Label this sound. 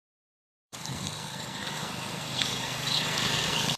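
motorcycle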